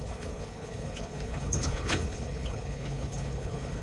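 Shuttle bus engine idling with a steady hum. About two seconds in, the passenger entrance doors unlatch and swing open with a few clicks and a knock, followed by about a second of low mechanical hum.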